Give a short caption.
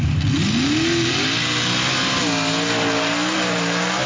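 Small-tire mud bog truck's engine at idle.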